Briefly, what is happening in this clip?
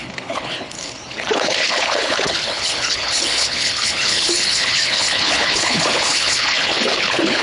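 Lake water lapping and sloshing against a fishing boat's hull, with scattered short knocks.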